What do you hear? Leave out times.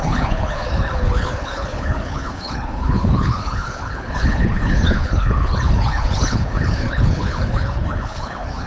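An emergency vehicle siren wailing.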